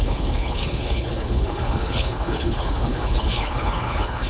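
Rhythmic crunching of a cerambycid beetle larva chewing white pine wood beneath the bark, a short crunch about every second and a half, over a steady high-pitched insect chorus.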